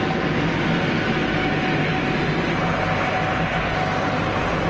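Heavy military vehicle's engine running steadily: a dense low rumble with a faint steady whine above it.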